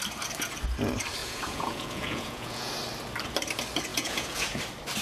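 A metal utensil stirring in a small stainless steel saucepan, with repeated clinks and scrapes against the pan, over a steady hiss.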